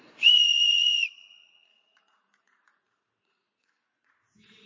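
A single loud, steady, high-pitched whistle blast lasting about a second, sounded about half a second in.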